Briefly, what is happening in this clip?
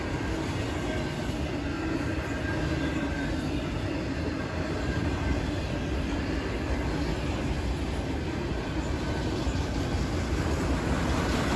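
Freight train of autorack cars rolling past close by: a steady rumble of steel wheels on rail.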